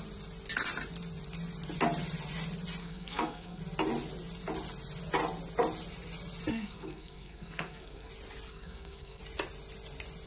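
Wooden spatula stirring and tossing instant noodles in a frying pan, scraping and clacking against the pan about once a second, over a light sizzle of the noodles frying.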